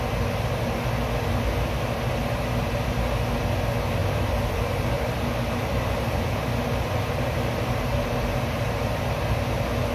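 Steady background hum with hiss, continuous and unchanging, like a running machine or ventilation unit in the room.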